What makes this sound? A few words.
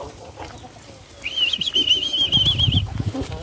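pigeon wings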